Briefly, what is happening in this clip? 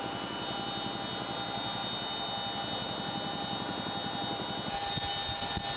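CH-47 Chinook tandem-rotor helicopter heard from inside the cabin at the open cargo-hook hatch.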